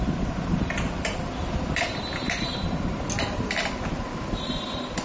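Irregular sharp clicks and light knocks as a CRT picture tube is handled in the TV's plastic front frame, hard plastic and glass knocking together.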